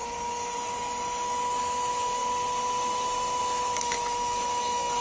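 Small handheld electric beater running at a steady speed with a level, high-pitched whine, whipping fresh cream and sugar in a plastic bowl. A brief click about four seconds in.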